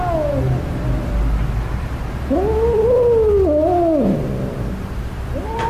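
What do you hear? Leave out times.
Domestic cat yowling in distress.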